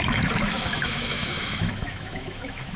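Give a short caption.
Scuba diver breathing underwater through a regulator.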